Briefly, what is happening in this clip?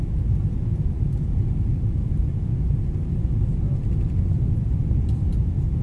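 Steady low rumble of engine and air noise heard from inside the cabin of a Boeing 777-300ER on final approach.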